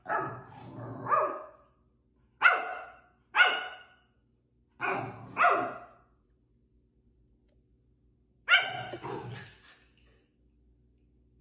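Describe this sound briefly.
Husky barking repeatedly: about eight short, pitched barks, several coming in quick pairs, with brief pauses between them.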